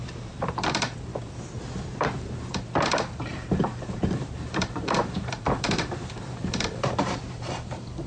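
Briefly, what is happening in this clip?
Rolling pin working a slab of clay on the counter, flattening it to an even thickness.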